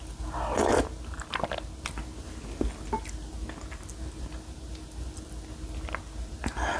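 A loud, short slurp of spicy beef soup (yukgaejang) from a wooden spoon about half a second in, followed by chewing and small clicks of the spoon in the ceramic bowl, with a softer slurp near the end.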